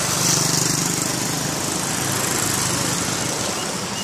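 A small engine running close by, a steady buzz that is loudest over the first three seconds and then fades, over street traffic noise.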